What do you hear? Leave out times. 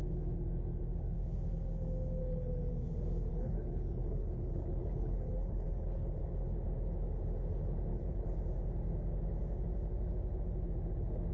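Scania R450 lorry's 13-litre straight-six diesel heard from inside the cab, running steadily at low speed as a low drone.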